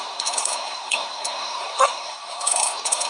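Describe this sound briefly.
Irregular light clicks, taps and scrapes of a spatula and hands working a pizzelle iron: the lid is handled and cookies are lifted off the hot plates. There are a few short hissing bursts.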